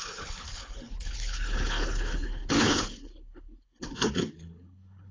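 A car's engine building up as it comes into the snowy drive, then one loud crash about three seconds in as it strikes the parked cars. A couple of knocks follow about a second later, then a steady low hum.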